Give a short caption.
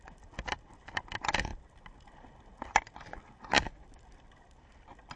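Underwater sound through a waterproof action camera's sealed microphone.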